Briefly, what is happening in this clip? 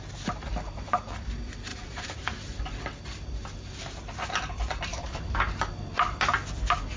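Soft, scattered taps and brushing as a bristle paintbrush dabs polish into the carved detail of a wooden statue, with a few sharper clicks of the brush and hands against the wood.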